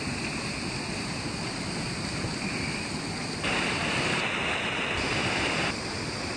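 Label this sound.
river rapids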